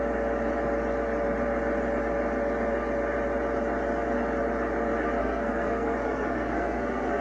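A steady hum and hiss with two held tones, as heard from inside a moving train.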